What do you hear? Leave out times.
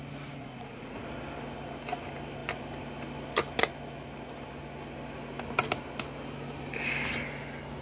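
Sharp plastic clicks and handling noises as a DVD case and disc are handled and the disc is loaded into a portable DVD player, over a steady low hum.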